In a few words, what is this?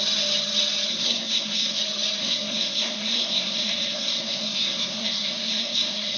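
wood lathe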